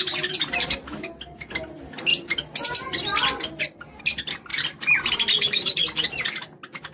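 A flock of Java sparrows chirping and twittering, many birds calling at once, with busy bouts of quick high chirps near the start, in the middle and again about five and a half seconds in.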